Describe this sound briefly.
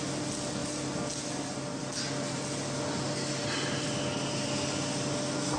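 Automatic carpet washing machine running: a steady motor hum under a hiss of brushing and water.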